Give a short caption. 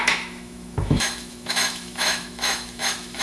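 Light knocks and clicks of hard objects being handled: a few louder, irregular knocks.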